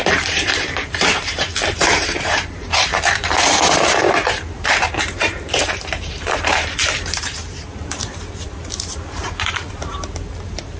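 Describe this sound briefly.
Stiff clear-plastic blister pack of a memory card being handled and worked open: irregular crinkles, clicks and scrapes.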